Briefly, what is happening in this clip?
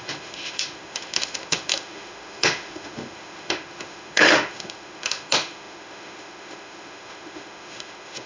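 Small clicks, taps and scrapes of hands handling a laptop's plastic top case and its internal cables and wires.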